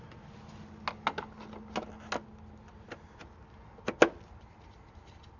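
Light clicks and knocks of a tractor's engine side cover being fitted back in place and its wing nuts turned down by hand. There are about seven small, separate clicks, the loudest a quick pair about three and a half seconds in.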